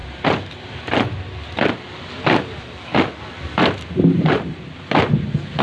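Troops marching in step on asphalt, their boots striking the road together in a steady beat of about three stamps every two seconds.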